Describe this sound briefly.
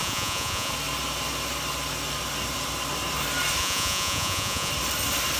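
Sawmill machinery running steadily.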